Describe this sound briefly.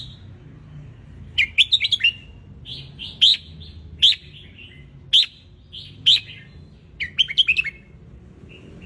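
Red-whiskered bulbul singing.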